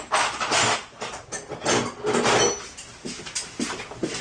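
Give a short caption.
Handling noises: a string of knocks, clicks and scrapes as objects are picked up and moved about.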